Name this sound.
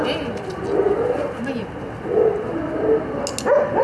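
clicker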